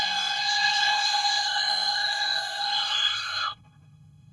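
One long coyote howl: it holds a single steady pitch, then slides down and cuts off sharply a little under four seconds in.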